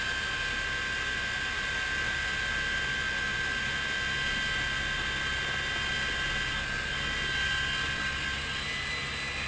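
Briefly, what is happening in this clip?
Light helicopter's engine and rotor heard from inside the cockpit.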